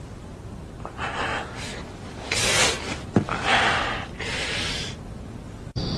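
A young man's heavy, gasping breaths, four of them a second or so apart. About five and a half seconds in, a sudden change to a steady chirring of crickets.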